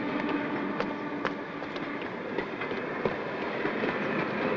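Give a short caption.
A train approaching the station: a rumble and clatter of wheels on rails that grows steadily louder, with scattered sharp clicks.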